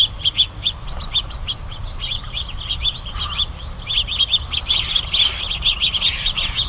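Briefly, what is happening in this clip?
A flock of house finches chirping in a dense, rapid chatter that thins out a few times.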